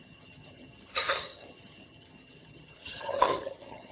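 Mostly near silence, with a faint click about a second in and a brief faint clatter about three seconds in, as vinegar is poured from a small cup into a glass jar of baking soda.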